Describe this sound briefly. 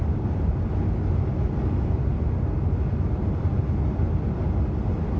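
Steady low road noise inside a moving car's cabin at cruising speed: tyres, engine and wind blended into an even hum.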